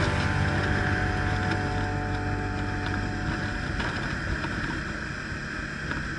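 Motorcycle engine running at a steady cruise, heard through an action camera in its case, with wind rushing over the microphone. The sound gets gradually quieter through the second half.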